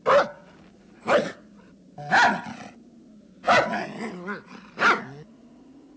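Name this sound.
dog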